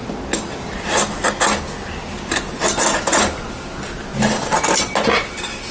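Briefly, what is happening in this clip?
Steel vernier caliper worked against a wooden block to scribe a centre line: a series of short scratching scrapes of the jaw tip on the wood, mixed with light metallic clicks as the caliper slides and shifts.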